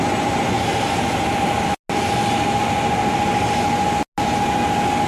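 Electric commuter train running at the station: dense rumbling rail noise with a steady high hum held throughout. The sound cuts out completely for an instant twice.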